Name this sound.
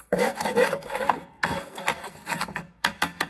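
scraping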